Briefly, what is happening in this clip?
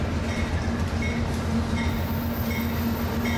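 Freight train passing close: loaded covered hopper cars rolling by, their wheels squealing on the curve in brief high-pitched bursts.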